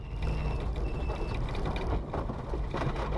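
Rally car at speed heard from inside the cabin: engine and drivetrain running hard with a high gearbox whine that stops about halfway through, over constant rattles and knocks from the car working over a rough stage road.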